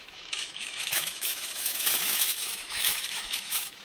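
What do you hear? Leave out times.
Aluminium foil crinkling and rustling in irregular bursts as it is handled and folded around chicken.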